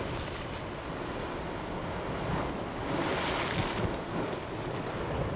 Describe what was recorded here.
Seawater impact pier, Seawater high tide time, Small pier, Zoom H2n MS+XY